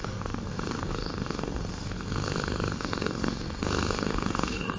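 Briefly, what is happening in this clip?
Domestic cat purring steadily, close up, as it is stroked and rubs against the person petting it.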